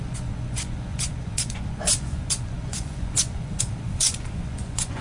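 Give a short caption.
Small objects being handled for ASMR triggers.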